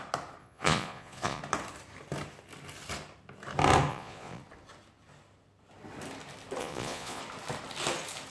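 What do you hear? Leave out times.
A cardboard advent calendar door being pried and torn open by hand: scattered clicks, scrapes and rustles of card.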